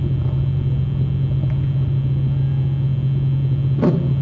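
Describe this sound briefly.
Steady low rumbling hum.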